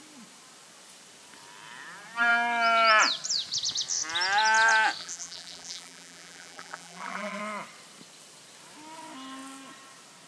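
Cows mooing: five long moos, the two loudest about two and a half and four and a half seconds in, a short faint one at the start and two weaker ones near the end.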